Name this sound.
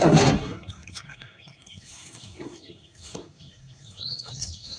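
camera handling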